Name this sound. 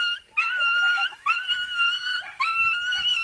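dog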